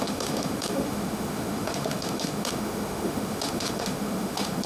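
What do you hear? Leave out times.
Keys of a handheld calculator being pressed: short sharp clicks in quick irregular runs, coming in several clusters as figures are entered.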